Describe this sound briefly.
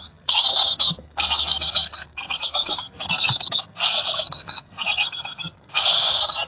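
Japanese tit nestlings calling inside the nest box.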